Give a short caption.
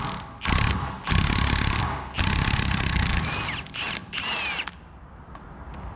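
Cordless impact wrench hammering in a series of short bursts, breaking loose mounting bolts.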